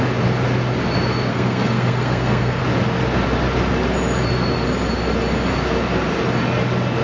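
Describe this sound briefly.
Narrow-gauge tunnel-construction works locomotive running on rails with its wagons: a steady low hum with dense mechanical noise.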